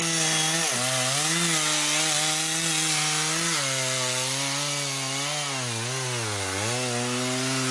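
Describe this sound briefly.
Large Stihl two-stroke chainsaw running hard as it cuts through a big oak log, the engine pitch wavering as the chain loads and unloads in the wood.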